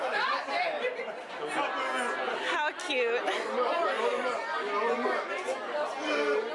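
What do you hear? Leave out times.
Several people talking over one another around a table: steady, lively group chatter.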